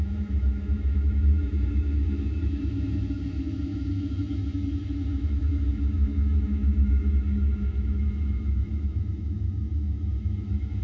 Soundscapes > Other
Light humming dark ambience background
bass, atmosphere, dark, dark-ambience, drone, dungeon, cave, dark-ambient